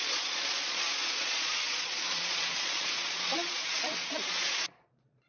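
Angle grinder with an abrasive disc running against the edge of a plywood counter top, grinding it into a rounded curve. It runs steadily and cuts off suddenly about five seconds in.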